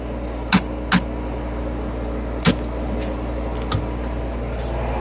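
A rotary VHF channel selector on a 1978 Hitachi portable colour TV, turned by hand, giving several sharp detent clicks at irregular intervals. A steady low hum and hiss runs underneath.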